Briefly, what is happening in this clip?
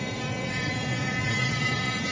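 Electric toothbrush buzzing steadily while brushing teeth in the mouth.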